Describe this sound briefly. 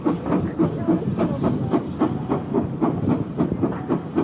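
Small tank steam locomotive working a train.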